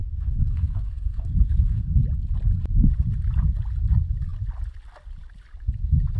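Hands splashing and scooping water in a shallow rocky creek, with water trickling, over a steady low rumble that drops away briefly about four and a half seconds in.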